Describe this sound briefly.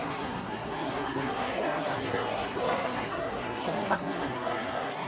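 Crowd chatter: many people talking at once, a steady din of overlapping voices with no single speaker standing out.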